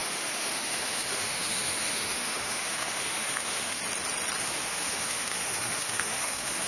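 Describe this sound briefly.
Heavy rain pouring onto rock: a dense, steady hiss of countless drops splashing on wet stone.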